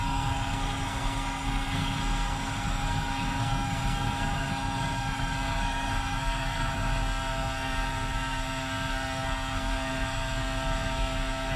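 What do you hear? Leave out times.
Kawasaki KB100's two-stroke single-cylinder engine running at a steady cruising speed without changing pitch, with wind noise rushing over the microphone.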